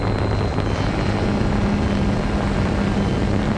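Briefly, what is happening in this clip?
Small camera drone's motors and propellers humming steadily, heard from the drone itself, with a steady low drone and its overtone and a rushing noise over it.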